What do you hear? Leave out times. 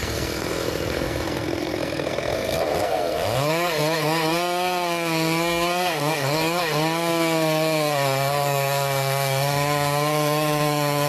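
Home-assembled two-stroke chainsaw cutting through a freshly felled teak log, running at high revs under load; the engine pitch sags and recovers as the chain bites into the wood.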